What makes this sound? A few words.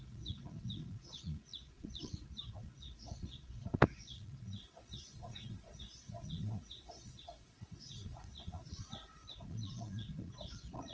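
chicken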